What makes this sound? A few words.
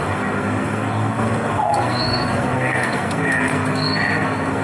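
animal squeak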